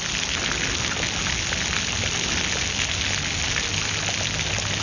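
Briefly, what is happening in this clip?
Fountain water jets spraying up and splashing back down onto a wet stone-paved basin: a steady hiss of falling water, full of many small splashes.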